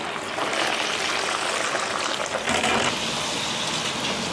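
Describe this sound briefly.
Hot deep-frying oil at about 280°F sizzling and crackling as a batch of frozen french fries is lifted out with a wire spider strainer.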